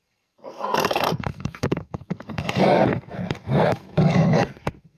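Scraping and rubbing with many sharp clicks and knocks close to the microphone, starting suddenly about half a second in after dead silence.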